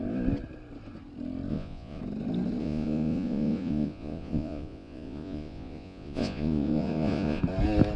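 Dirt bike engine running at low revs on a rough trail, its pitch rising and falling as the throttle is worked, wavering quickly over the last few seconds. Occasional knocks and clatter of the bike over rocks and ruts.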